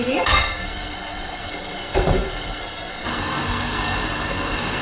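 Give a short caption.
Tilt-head KitchenAid stand mixer running steadily, beating cream cheese while dissolved sugar and gelatin are added, with scattered clinks and taps of a measuring cup and the beater against the glass bowl.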